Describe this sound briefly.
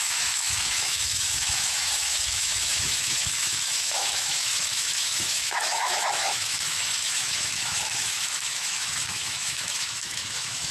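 Chicken in tomato sauce sizzling and bubbling in a wide steel pan over a wood campfire, just after the stock went in; the hiss slowly dies down.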